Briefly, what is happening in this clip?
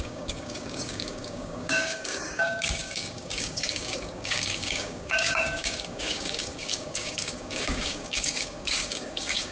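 Scattered light taps and clinks of kitchen utensils against a glass bowl, a few of them ringing briefly.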